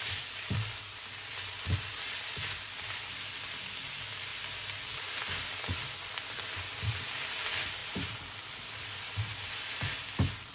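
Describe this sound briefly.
Shredded vegetables sizzling as they are stir-fried in a wok.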